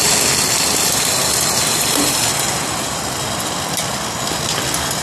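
Soft steady hiss and sizzle from an MSR Reactor stove and its just-boiled pot as the gas is shut off, fading slightly, with a light knock about two seconds in and a couple of faint ticks later.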